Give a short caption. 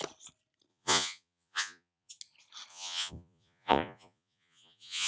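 Crinkly plastic lollipop wrappers rustling in several loud bursts as wrapped lollipops are handled in a plastic jar and tipped out onto a plastic tray.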